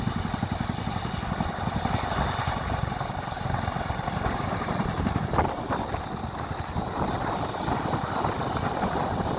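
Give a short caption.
Boeing CH-47 Chinook tandem-rotor helicopter flying low and hovering, its twin rotors beating in a rapid, steady thud over a deep engine and rotor rumble.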